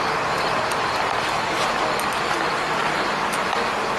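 Steady outdoor street hiss with two short sharp clicks, one about a second in and a louder one near the end.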